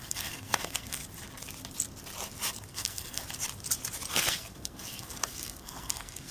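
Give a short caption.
Fabric strip rustling and crinkling as it is wound tightly round a plastic ring cut from a yogurt container lid.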